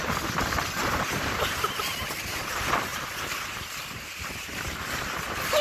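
Strong wind gusting over the microphone in a storm, with faint voices under it and a loud shout near the end.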